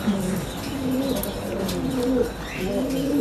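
Domestic pigeons cooing, several birds overlapping in a run of low, repeated coos.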